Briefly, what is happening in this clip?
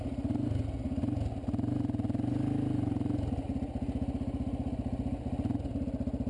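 Sport ATV engine running at low throttle with a pulsing beat.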